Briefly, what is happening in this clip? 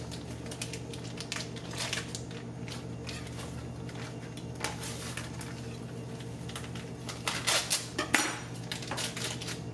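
Plastic wrapping crinkling and rustling as partly frozen catfish fillets are peeled out of it.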